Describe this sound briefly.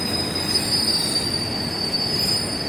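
KRL commuter electric train rolling slowly in and slowing along the platform, its wheels squealing in high, thin tones over a low rumble.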